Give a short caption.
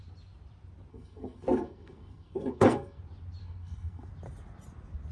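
Light clinks and knocks of utensils or cookware being handled.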